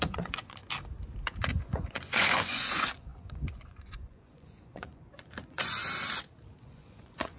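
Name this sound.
cordless drill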